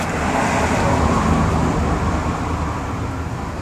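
Road traffic noise from the street, a vehicle passing: a rumbling hiss that swells about half a second in and fades toward the end.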